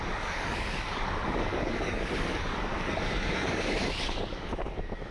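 Wind buffeting the microphone, a low rumbling rush, with a broader rushing noise swelling through the middle.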